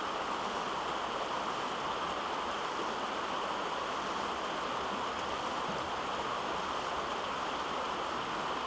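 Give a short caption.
Stream water rushing over a shallow, rocky riffle.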